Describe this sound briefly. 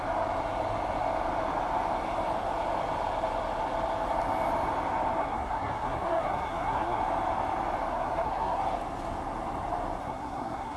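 Transperth A-series electric multiple unit heard from inside the carriage: the traction motors give a rising whine as the train picks up speed, over the steady running noise of wheels on the rails.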